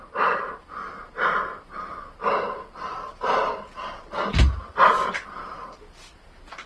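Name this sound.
breathing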